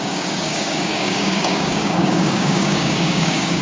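Cotton gloves and a soft leather camera case rubbing and rustling steadily as a Ricoh 500G film camera is drawn out of the case, with a small click near the end.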